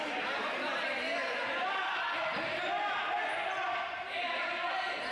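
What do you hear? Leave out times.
Echoing sports-hall game noise: several players' voices talking and calling over one another, with a ball bouncing on the court floor.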